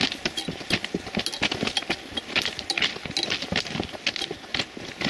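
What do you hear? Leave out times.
Footsteps crunching on loose railway ballast stones.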